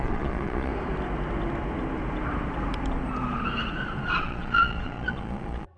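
Steady road and engine noise inside a car, then tires squeal in short broken bursts for a couple of seconds, with two sharp thumps about four and a half seconds in. The sound cuts off suddenly just before the end.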